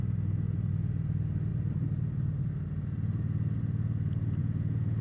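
Triumph Bonneville T120's parallel-twin engine running steadily at low speed, heard from the rider's seat as a low, even hum.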